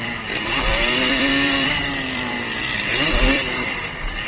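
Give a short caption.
Motocross dirt bike engine revving, its pitch rising and falling again and again as the rider opens and closes the throttle through the corners and straights of the track.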